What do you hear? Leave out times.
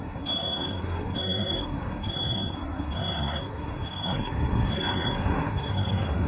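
Freightliner 122SD quad-axle dump truck's diesel engine running as the truck maneuvers.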